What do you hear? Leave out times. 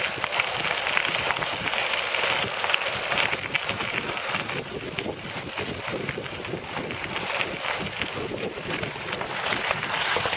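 Tyres of a pedal-powered recumbent quad cycle rolling over a loose gravel track, a steady crackle of stones under the wheels, with wind noise on the microphone.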